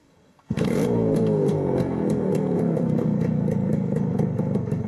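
Two-stroke motorcycle engine, of the Yamaha RX kind, coming in suddenly just under a second in and revving in repeated throttle blips, its pitch rising and falling again and again.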